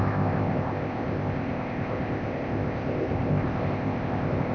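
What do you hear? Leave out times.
SEG 2.0 industrial sliding-gate motor running and the steel gate rolling along its track as it slides open. A steady outdoor noise like traffic runs under it.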